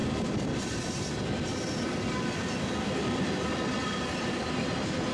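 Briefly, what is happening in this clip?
Covered hopper cars of a freight train rolling past with a steady rumble and wheel clatter over the rail joints. A thin squeal from the wheel flanges runs over it as the cars take the curve.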